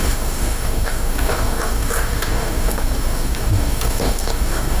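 Small screwdriver working the last screw out of the HP ProBook 455R G6 laptop's bottom case: a handful of sharp, scattered clicks and ticks, the loudest about four seconds in.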